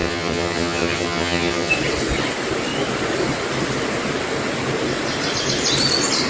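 Outdoor nature ambience: a steady background hiss with a few short bird chirps a little past the middle.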